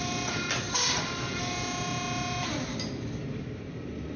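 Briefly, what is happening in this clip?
Hydraulic forge press working hot steel on its flat dies.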